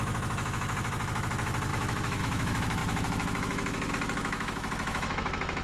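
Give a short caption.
Changfa S195M single-cylinder diesel engine running steadily with a fast, even beat of firing pulses, in its first minutes after a cold start at −17 °C. Its speed shifts slightly a couple of times.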